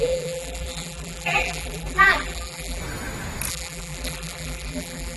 大同鄉崙埤村, Yilan County - Children and teachers
Children and teachers, Children are learning inline wheels, Traffic Sound, At the roadside
Sony PCM D50+ Soundman OKM II